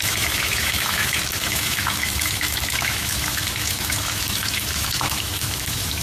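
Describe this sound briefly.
Pomfret steaks shallow-frying in hot oil in a pan: a steady sizzle with frequent crackles and pops.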